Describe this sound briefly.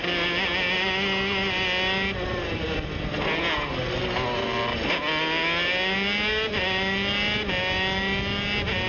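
KZ125 shifter kart's 125 cc two-stroke engine at racing speed, heard from on board, its pitch repeatedly rising under acceleration and falling back into the corners.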